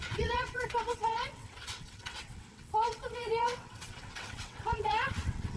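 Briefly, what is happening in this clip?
A trampoline being bounced on, with short thumps and low rumbles from the mat. Over it runs a steady string of short, pitched, voice-like calls.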